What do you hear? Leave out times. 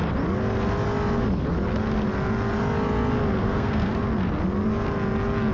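The 468-cubic-inch big-block Chevy V8 in a V-drive Sanger hot boat, running at low speed.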